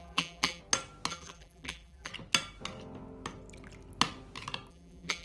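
Metal spoon stirring tomato-paste sauce in a glass bowl, clinking against the bowl in quick, irregular strokes about three a second, with a short lull about one and a half seconds in.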